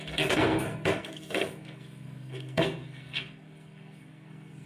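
Wire pet cage rattling and clanking as a kitten climbs and pushes against its bars: a quick run of clatters, then two lone knocks about three seconds in, over a steady low hum.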